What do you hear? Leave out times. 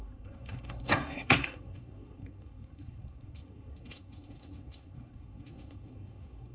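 Metal links of a Leatherman multi-tool bracelet clicking and clinking as they are handled and fitted together.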